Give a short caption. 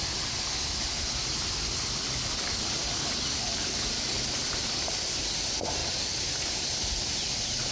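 Steady high-pitched hiss of countryside outdoor ambience.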